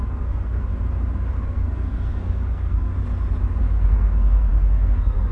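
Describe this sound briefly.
Steady low background rumble with a faint steady hum above it, swelling slightly a few times.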